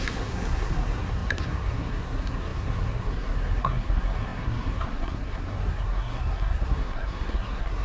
chōzubachi, garden of tomoe, kyoto - water drops, slippers on wooden floor
zen gardens sonority, veranda, steps